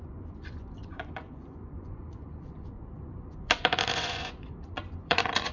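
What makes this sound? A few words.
coin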